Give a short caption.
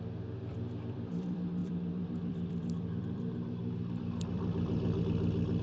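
2011 Ford F-150 Raptor's 6.2-litre V8 idling steadily through its Roush aftermarket exhaust with dual tips.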